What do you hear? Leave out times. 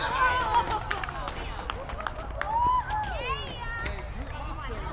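Voices of players and spectators calling out at a youth baseball game, too distant to make out, over steady outdoor background noise.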